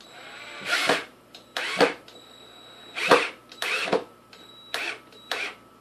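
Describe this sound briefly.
A string of short scraping and knocking sounds, about seven in all, from hands working parts on top of a wooden charging-station box, over a faint steady high tone.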